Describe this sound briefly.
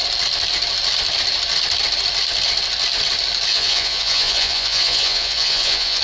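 Motorised Brother garter carriage running along the needle bed of a Brother 930 knitting machine, doing an automatic cast-on needle by needle: a steady high whine with rapid continuous clicking.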